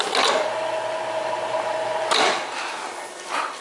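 Vertical sliding chalkboard panels being moved: a couple of knocks, then a steady two-tone squeal over a low hum for about two seconds, ending in a sharp thud as the board comes to a stop.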